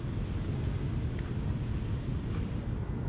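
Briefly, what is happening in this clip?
Steady outdoor city ambience.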